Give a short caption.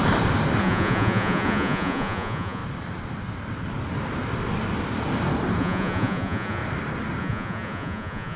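Sea surf washing onto the shore with wind.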